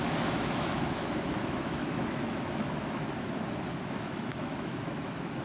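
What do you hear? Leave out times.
Sea surf: waves breaking and washing in as a steady rush of noise.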